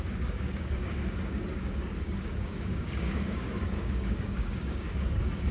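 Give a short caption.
Distant steam train approaching, a low rumble that grows slowly louder.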